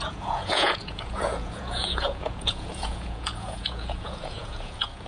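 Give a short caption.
Close-miked eating sounds: a person biting and chewing braised, sauce-glazed meat, with many small wet clicks and smacks and a few louder bursts of mouth noise.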